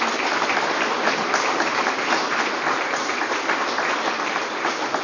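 Audience applauding, breaking out all at once and holding steady as a dense patter of many hands clapping.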